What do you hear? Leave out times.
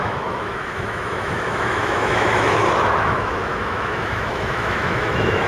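Diesel engines of heavy earthmoving machinery, articulated dump trucks and excavators, working under load.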